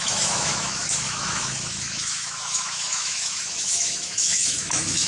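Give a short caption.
Dry fallen leaves rustling and crackling as a macaque walks over the leaf litter.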